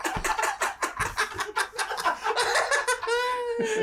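Several men laughing hard in quick, rapid bursts, with one long high-pitched laughing note near the end.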